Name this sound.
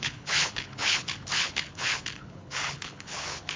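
spray bottle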